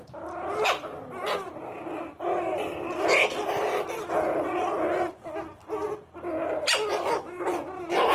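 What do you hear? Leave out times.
Puppies growling and yapping as they play-fight, with several sharp louder yaps.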